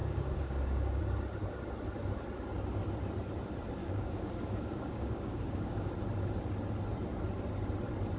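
Steady low rumble and hum inside a car's cabin.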